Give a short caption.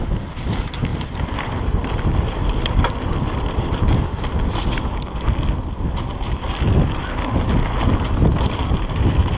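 Wind buffeting an action camera's microphone while a hardtail mountain bike rolls fast down a rocky dirt trail, with the rumble of tyres on dirt and stones and many short rattles and knocks from the bike over bumps.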